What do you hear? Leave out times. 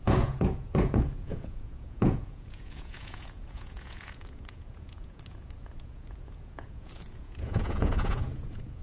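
Clear plastic jars handled with gloved hands and knocked down on a hard counter.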